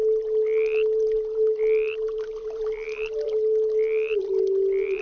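Frog calls, each a short rising chirp, repeating about once a second over a held native flute note that steps down to lower notes twice in the second half. Soft running creek water hisses beneath.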